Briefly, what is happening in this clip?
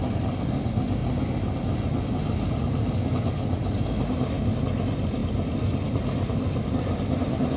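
Powerboat engine idling at low revs.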